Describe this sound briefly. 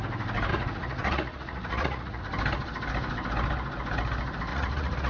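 Ford 3600 tractor engine running while the tractor is driven slowly.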